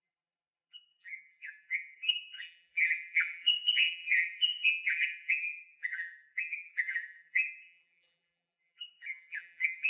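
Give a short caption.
Female yellow-vented bulbul (trucukan) singing in three bouts of quick, bubbling, chattering notes.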